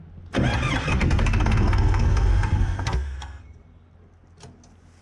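Case 188 four-cylinder diesel engine cranking and firing, catching suddenly about half a second in and running roughly for about two and a half seconds before dying away. It wants to run but is starved of fuel.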